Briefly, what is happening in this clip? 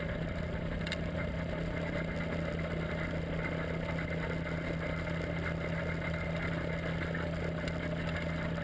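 Quicksilver MXL Sport ultralight's two-stroke engine running under rough wind rush on a strut-mounted camera, with a few sharp knocks.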